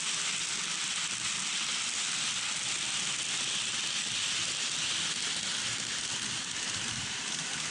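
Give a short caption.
N-gauge model train, a KATO KiHa 181 series diesel railcar set, running along the layout track with a steady rolling rattle of wheels on rail.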